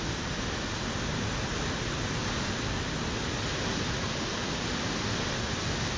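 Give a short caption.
Heavy ocean surf breaking over rocks: a steady, loud rush of whitewater.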